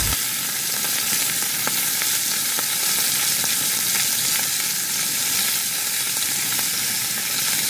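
Bata fish frying in hot oil in a kadai: a steady sizzle with scattered small crackles.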